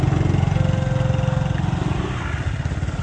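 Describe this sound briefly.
Motor scooter engine running close by at low speed, slowly getting quieter as the scooter moves off.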